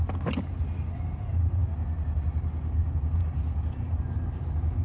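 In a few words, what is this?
hand tools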